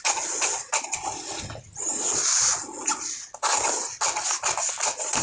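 Large tailor's scissors snipping through stiff brown pattern paper, a run of sharp cuts with the paper rustling. A dull thump near the end.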